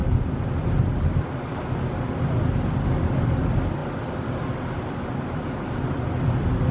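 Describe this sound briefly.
Steady low rumble of a ferry's engines heard from the deck, mixed with wind on the microphone.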